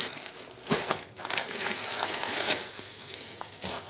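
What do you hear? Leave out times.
Plastic grocery packaging and bags crinkling and rustling as items are picked up and moved about.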